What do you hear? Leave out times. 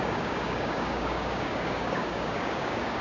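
Swollen, fast-flowing river rushing steadily.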